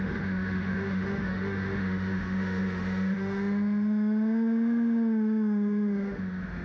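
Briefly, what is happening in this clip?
Ford Focus midget race car's four-cylinder engine at racing speed, heard from on board.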